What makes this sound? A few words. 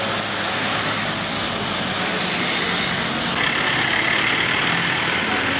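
traffic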